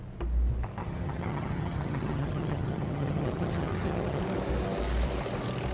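Helicopter landing: rotor and engine running loudly with a low pulsing rumble and a rushing noise, coming in suddenly about half a second in.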